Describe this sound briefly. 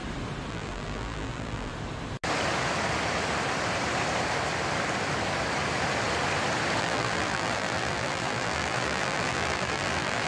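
Steady rush of running water.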